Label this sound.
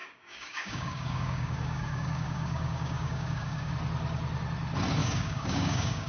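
motorcycle engine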